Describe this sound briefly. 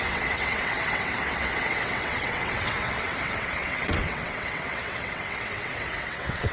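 Heavy downpour of rain falling steadily.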